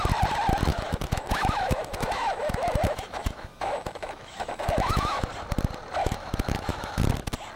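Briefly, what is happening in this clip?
Brushless motor of a Traxxas 4x4 Slash VXL RC truck whining up and down with the throttle, over fast, continuous rattling and knocking from the chassis, suspension and tyres as it drives over roots, dirt and wooden boards.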